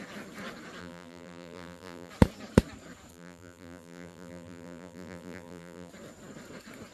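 Two sharp knocks about a third of a second apart, against a low background chatter of ducks.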